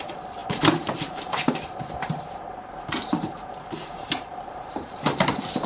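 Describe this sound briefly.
A cat pawing and scratching at a cardboard shoebox through holes in its lid: irregular taps, scrapes and knocks on the cardboard.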